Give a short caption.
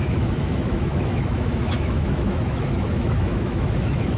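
Steady low rushing riverside ambience.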